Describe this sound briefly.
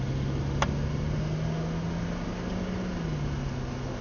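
BMW 135i's N54 twin-turbo inline-six heard from inside the cabin.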